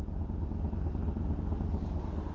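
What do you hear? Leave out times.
Steady low rumble of the bus's 6.0-litre Vortec V8 gasoline engine idling.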